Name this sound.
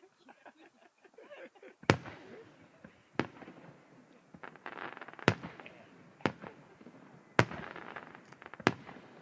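fireworks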